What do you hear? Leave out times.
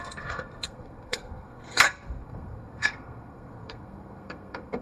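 Hand tools and steel suspension parts clinking and knocking together during work on a car's front suspension. A few sharp metallic knocks with a brief ring come first.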